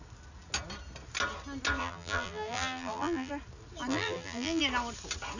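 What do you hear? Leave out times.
Metal spatula blades chopping and scraping on a flat iron griddle as sausages are cut up on a grilled cold noodle sheet, giving sharp irregular clacks over a faint sizzle.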